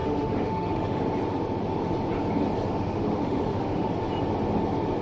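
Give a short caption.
KTR800 diesel railcar running along the line, heard from inside the cab: steady engine and running noise with a constant high hum.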